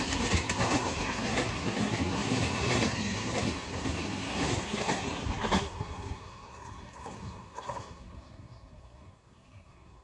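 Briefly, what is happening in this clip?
Express passenger train, hauled by an electric locomotive, passing close by at speed: a steady loud rumble of wheels on rail with fast clickety-clack.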